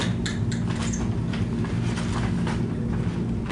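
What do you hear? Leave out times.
Metal spatula scraping and clicking against a small metal cup while scooping out thick silicone.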